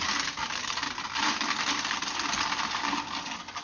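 A small machine running with a fast, continuous clatter of fine ticks, fading out near the end.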